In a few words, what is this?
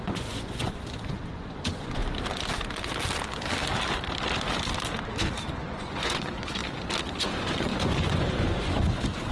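car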